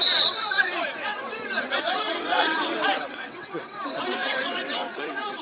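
Several people talking at once: overlapping voices.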